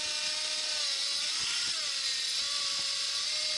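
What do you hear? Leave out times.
Porter-Cable 7 1/4-inch circular saw with a diamond blade cutting a granite slab, water fed to the blade: a steady high grinding hiss over the motor's whine.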